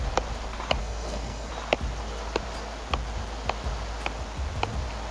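Nike Flight soccer ball being juggled off the laces of the foot: a steady run of short, light thuds, about two touches a second.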